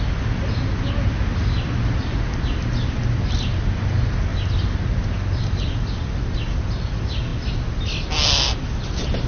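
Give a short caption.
Birds calling at a feeding spot where crows feed: faint short chirps throughout over a low steady rumble.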